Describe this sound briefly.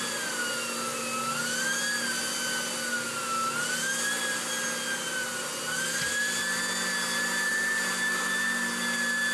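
Bagless upright vacuum cleaner running, its motor whine rising and falling in pitch again and again.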